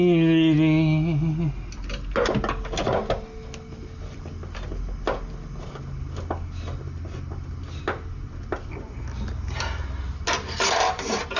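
A man's voice draws out a long falling note for about two seconds. Small metal clicks and clinks from a screwdriver and fittings follow as the wiring is connected at the top of an electric water heater. Near the end come a few louder scraping, rustling bursts.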